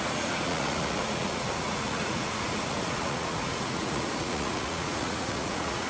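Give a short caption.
Steady rushing of water shooting up from a fire hydrant sheared off in a vehicle crash, the main flowing unchecked.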